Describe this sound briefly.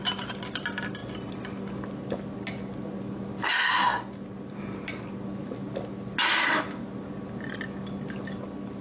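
A person drinking from a glass through a straw: a few short breathy sips and exhales, with light clinks of the glass.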